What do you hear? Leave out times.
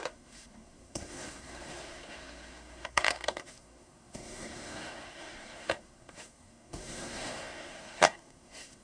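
Knife slicing repeatedly through packed kinetic sand.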